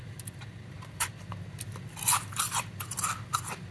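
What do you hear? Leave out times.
Powdery ice crunching and crackling as gloved hands squeeze and pack it, in quick irregular crackles that thicken at times, over a low steady hum.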